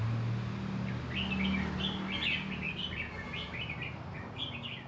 Koh Samui, birds in a courtyard
Koh Samui, oiseaux en cage dans une cour intérieure.